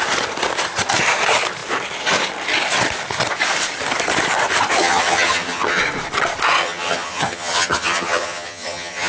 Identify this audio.
Sound effects > Objects / House appliances
A recording of cardboard being handled and ripped. Recorded using Zoom F3. Rode NTG4. Dual Mono.
ripping, rustling, handled, ripped, cardboard, hands